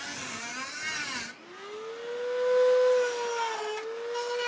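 Handheld Dremel-type rotary tool with a small cut-off disc whining steadily as it cuts rusted steel out of a car door's edge, its pitch dipping briefly a couple of times as the disc bites into the metal.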